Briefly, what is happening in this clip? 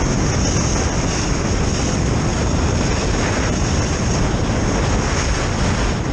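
Steady wind rushing over the microphone of a camera carried by a kite-skier moving fast over snow, with a constant high hiss on top and the skis scraping on the hard snow underneath.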